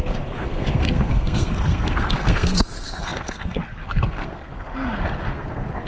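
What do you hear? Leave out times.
Seawater sloshing and splashing against a GoPro held at the surface in small waves.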